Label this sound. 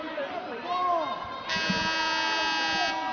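arena horn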